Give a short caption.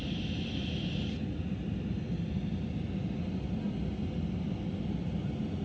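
Steady cabin roar of an Airbus A319 climbing after takeoff: jet engine and airflow noise, strongest low down.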